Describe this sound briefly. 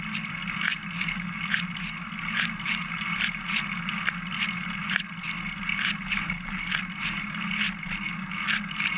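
Singlespeed Specialized bicycle ridden along a trail, heard from a camera mounted on its top tube: a steady rolling noise from the tyres, with frequent small irregular clicks and rattles from the bike.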